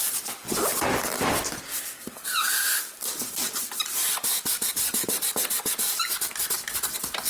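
Fat felt-tip marker scribbling on a cardboard box to blank out printed branding, the tip rubbing and squeaking on the cardboard. Partway through it turns into quick, even back-and-forth strokes.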